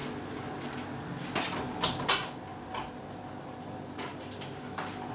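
Handling noise: a few short knocks and rustles over a steady low hum, the loudest about two seconds in.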